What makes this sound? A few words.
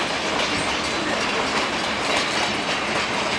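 freight train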